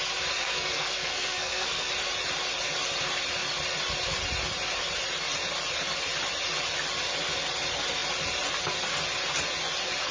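Electric hand mixer running steadily, its beaters whisking eggs and sugar in a glass bowl: a continuous even whirr with a constant hum.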